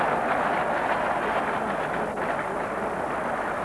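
Cricket crowd applauding and cheering a big hit, a steady wash of noise that eases off slightly.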